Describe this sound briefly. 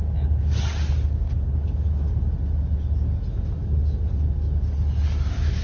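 Steady low rumble of an ICE high-speed train running at speed, heard from inside the passenger car.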